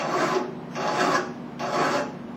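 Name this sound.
file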